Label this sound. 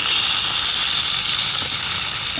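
frying food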